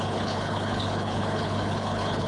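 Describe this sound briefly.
Aquarium pump humming steadily: an unchanging low hum with a steady hiss above it.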